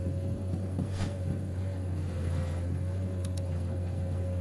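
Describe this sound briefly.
Excavator's diesel engine running steadily under load, with a low drone and a steady whine, as the bucket drags a loaded sled through deep mud.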